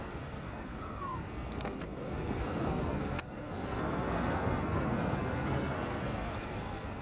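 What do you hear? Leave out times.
Steady rushing noise of surf breaking on the beach, mixed with wind buffeting the microphone.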